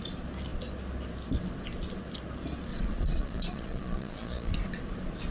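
Eating with the fingers: soft squishing of rice and chicken worked by hand on a plate, small scattered clicks, and chewing, over a steady low hum.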